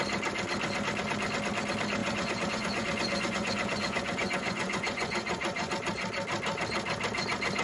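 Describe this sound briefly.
Computerized embroidery machine stitching steadily: a fast, even run of needle strokes without a pause.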